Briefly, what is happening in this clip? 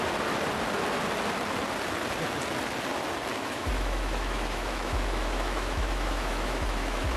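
Heavy rain pouring steadily in a thunderstorm, a dense even hiss.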